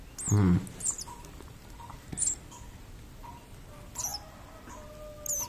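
Eurasian tree sparrow nestling begging: about five short, high chirps, each falling in pitch, at irregular intervals while it gapes to be fed. A brief human vocal sound comes under half a second in.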